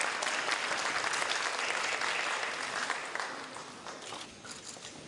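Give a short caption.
A large group of schoolchildren applauding.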